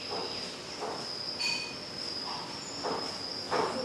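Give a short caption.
Cicadas droning in one steady, high-pitched tone.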